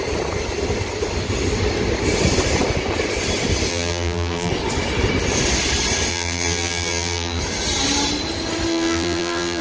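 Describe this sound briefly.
Regional train hauled by an E464 electric locomotive rolling slowly past at a station platform: a continuous rumble of wheels and coaches on the rails.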